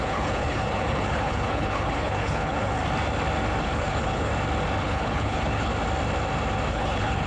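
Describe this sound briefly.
Truck-mounted well-drilling rigs and heavy diesel site machinery running: a loud, continuous mechanical drone with a few steady whining tones.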